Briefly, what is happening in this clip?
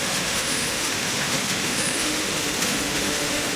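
Steady, even hiss like falling rain.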